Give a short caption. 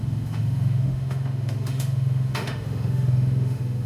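A steady low engine hum that swells and eases, with sharp metallic clinks of hand tools against the pickup's tailgate hinge hardware, several times.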